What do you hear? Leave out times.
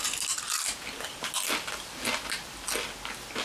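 Tostitos tortilla chip topped with dip being bitten and chewed.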